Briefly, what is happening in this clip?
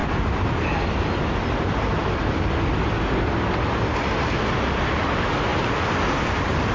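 Steady outdoor background noise, a low rumble with hiss, as heard through a handheld phone's microphone, with a few faint clicks as the phone is handled.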